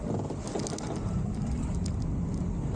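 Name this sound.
boat engine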